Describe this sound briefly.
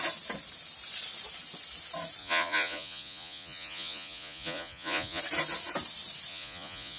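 Hamburger patties sizzling on a gas barbecue grill plate as they are flipped with tongs, with scattered light clicks and scrapes of the tongs on the grate.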